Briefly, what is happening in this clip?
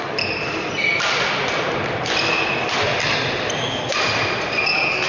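A badminton rally.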